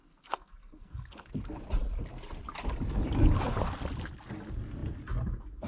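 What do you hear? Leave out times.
Splashing and knocking against the boat as a small speared crocodile is hauled aboard over the side.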